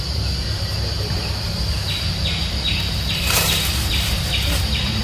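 Tropical forest ambience: a steady high insect drone, with a run of about eight short, evenly spaced chirps in the middle and a brief rustle of leaves about halfway through.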